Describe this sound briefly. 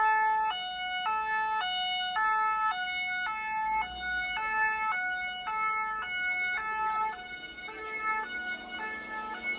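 Two-tone emergency vehicle sirens alternating steadily between a high and a low pitch, more than one sounding at once and out of step with each other.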